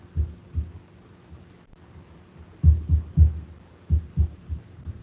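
Irregular low, muffled thumps on a call microphone, a few a second, loudest in a cluster about two and a half seconds in, over a faint steady hum.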